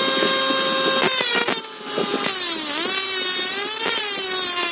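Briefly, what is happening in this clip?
Small DC motor spinning an abrasive sanding disc.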